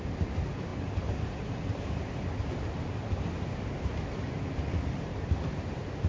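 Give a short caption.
Water rushing and splashing down through a turning reverse Archimedean screw hydro turbine, a loud steady rush.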